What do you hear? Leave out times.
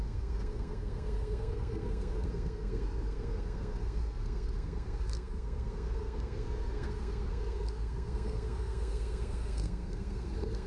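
Steady wind and road rumble from riding at racing speed on a bicycle, picked up by an action camera's microphone.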